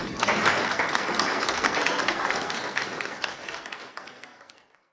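Audience applauding, dense and loud, dying away after about four seconds and cut off just before the end.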